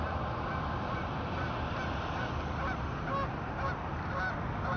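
Domestic geese honking, a run of short calls starting about one and a half seconds in, over a steady low rumble.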